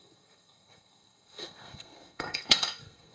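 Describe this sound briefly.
Metal hand tools handled.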